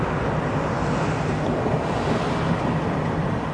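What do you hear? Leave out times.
Cessna Citation Excel business jet's two rear-mounted turbofan engines running at taxi power as the jet rolls along the taxiway.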